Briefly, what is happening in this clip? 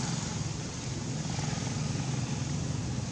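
Steady outdoor background noise: a low rumble like distant traffic mixed with faint, indistinct voices.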